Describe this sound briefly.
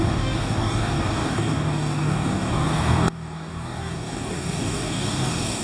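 Scania 113M truck's diesel engine running as it pulls a loaded cement tanker along the street.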